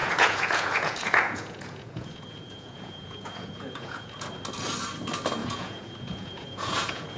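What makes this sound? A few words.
applause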